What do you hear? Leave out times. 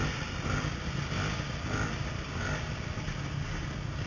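Snowmobile engine running steadily as the sled rides through deep snow, with some clatter over the engine note.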